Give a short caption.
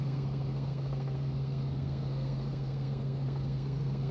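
Helicopter in flight heard from inside its cabin: a loud, steady drone with one strong unchanging low hum under the rotor and engine noise.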